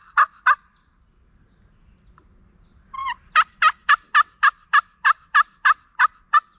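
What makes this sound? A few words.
turkey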